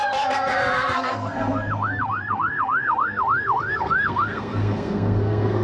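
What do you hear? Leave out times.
Fire engine sirens passing.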